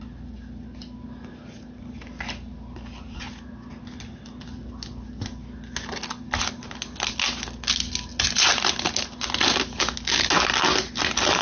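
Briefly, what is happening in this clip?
Foil wrapper of a Pokémon card booster pack crinkling and tearing as it is ripped open by hand.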